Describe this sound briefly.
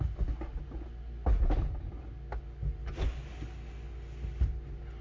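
2018 Honda Accord's rear seatback being unlatched and folded down: a series of clicks and knocks.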